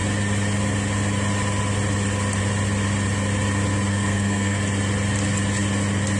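A steady low mechanical hum with faint bubbling from broth boiling in a wok, and a few soft ticks.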